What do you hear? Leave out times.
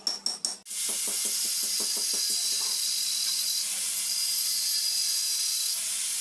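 Handheld electric angle grinder cutting metal: a loud, steady hiss from the disc.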